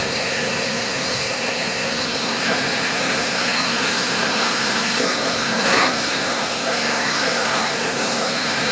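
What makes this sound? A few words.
heat gun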